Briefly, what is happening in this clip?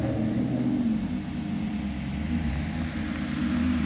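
Maserati GranTurismo MC Stradale's 4.7-litre V8 on its stock exhaust, revved over and over: quick rises and falls in pitch.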